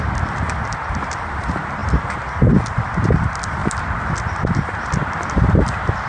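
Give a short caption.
Footsteps on a tarmac lane, walking steadily, under steady wind rushing over the phone's microphone.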